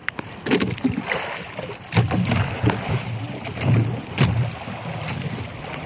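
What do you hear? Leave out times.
Sea water sloshing and splashing against an outrigger fishing boat while a fishing net is hauled in by hand.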